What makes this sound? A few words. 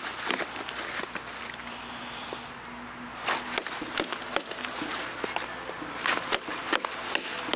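wood chopping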